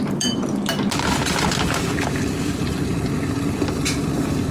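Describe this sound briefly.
A spoon clinks a few times against a ceramic bowl.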